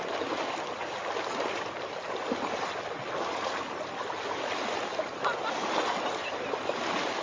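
Fast-flowing flash floodwater rushing across a paved road, a steady, even rushing noise.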